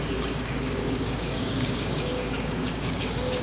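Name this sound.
bird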